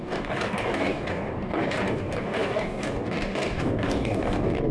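A plastic bag crinkling and rustling as sneakers are pushed into it, with soft thumps and taps from handling.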